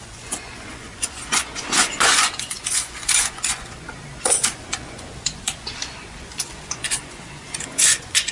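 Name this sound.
scraper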